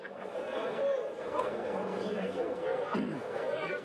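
Many people talking at once: crowd chatter with overlapping voices.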